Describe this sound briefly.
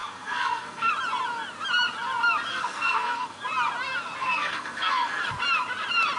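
A large flock of gulls calling all at once: many short, overlapping calls in a constant din, with no let-up.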